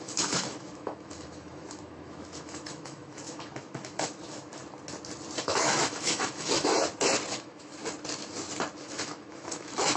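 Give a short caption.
Brown packing tape being peeled and ripped off a cardboard box by hand, in irregular ripping and crinkling bursts.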